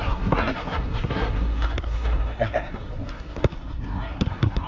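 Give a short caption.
Sounds of an amateur football match: players' short shouts and calls across the pitch.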